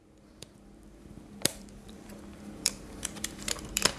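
Hard plastic parts of a Transformers Studio Series Starscream action figure clicking as they are twisted and snapped into place: a few separate sharp clicks, then quicker clicks near the end.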